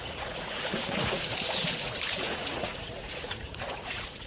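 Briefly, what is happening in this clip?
Water splashing and sloshing irregularly as African elephants wade and drink in a shallow waterhole.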